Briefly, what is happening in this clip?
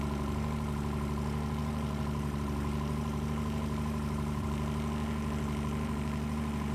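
A Cessna 310's Continental six-cylinder piston engine running with its propeller turning.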